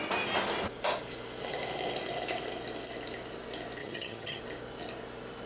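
A sharp knock about half a second in, then water running steadily from a kitchen tap into the sink.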